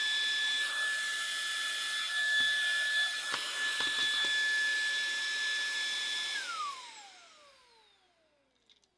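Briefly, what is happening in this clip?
VTOMAN ToolCore V22 cordless handheld vacuum running with its floor head, a steady high whine over rushing air, with a few sharp clicks.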